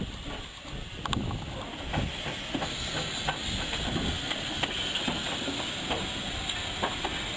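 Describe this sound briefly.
Small steam saddle-tank locomotive moving slowly past.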